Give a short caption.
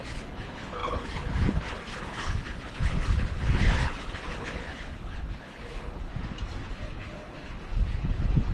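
Wind buffeting the camera's microphone in gusts.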